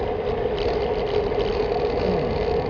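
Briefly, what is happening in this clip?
Steady wind and road noise on a bicycle-mounted camera riding in traffic.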